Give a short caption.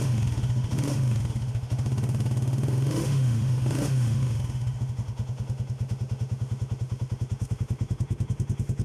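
Yamaha Y15ZR's 150 cc single-cylinder four-stroke engine running through a YYPang 28 mm aftermarket exhaust.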